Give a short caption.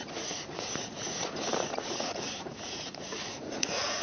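A hand rubbing and pressing over the clear acrylic door of a MISTI stamping tool to press a stamp onto card.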